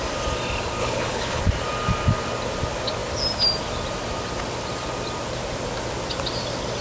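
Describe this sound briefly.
Outdoor field ambience: scattered short, high bird calls over a steady background hiss and faint hum.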